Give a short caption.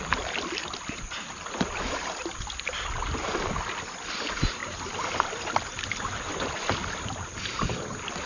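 Kayak being paddled through moving river water: paddle strokes splashing.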